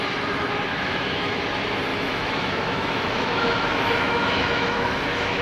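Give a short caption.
Airbus A380's four Rolls-Royce Trent 900 turbofans running at taxi power.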